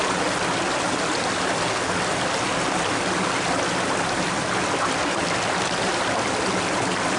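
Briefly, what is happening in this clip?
Steady running water of a shallow stream, with a few light clicks and knocks scattered through as hands work open freshwater mussel shells and handle the pearls.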